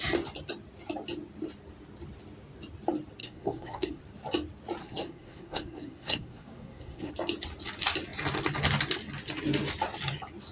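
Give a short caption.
Close-miked eating sounds: wet chewing and lip smacks with sharp crunchy clicks, as chicken curry, flatbread and raw onion are eaten.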